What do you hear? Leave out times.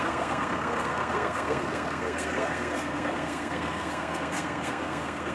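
Tractor diesel engine running steadily close by, with many people talking over it.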